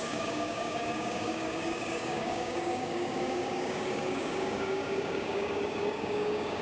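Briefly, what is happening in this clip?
Meitetsu 9500-series electric train, coupled to a 2000-series set, pulling out of the station: the traction motor whine rises slowly in pitch as it accelerates, over the rumble of wheels on rail.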